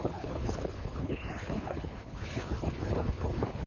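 Fire hose jets spraying water into a burning building: a loud, steady rush with dense crackling, and wind buffeting the microphone. The sound drops out briefly just before the end.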